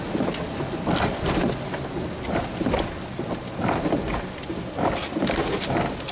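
Car interior noise while creeping up to a toll booth in the rain: a low steady hum with scattered light taps and clicks, about two a second, at irregular spacing.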